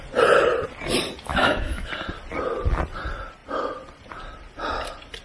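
Heavy, rhythmic breathing of a hiker panting while climbing a steep trail, about one breath a second, with short knocks of footsteps between breaths.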